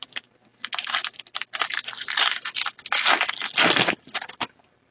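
Foil wrapper of a 2014-15 Upper Deck Ice hockey card pack crinkling as it is peeled open by hand, in a run of short rustles lasting about four seconds.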